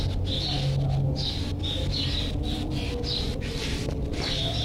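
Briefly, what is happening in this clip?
Many small birds chirping, short high calls repeating throughout.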